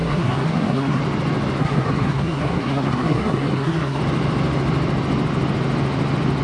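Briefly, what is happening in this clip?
Helicopter engine and rotor drone heard from inside the cabin: a loud, steady, unchanging drone with a strong low hum.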